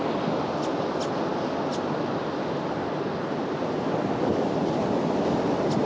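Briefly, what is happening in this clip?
Ocean surf breaking and washing up a sandy beach, a steady rushing.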